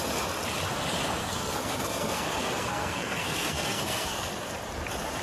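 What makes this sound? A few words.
waves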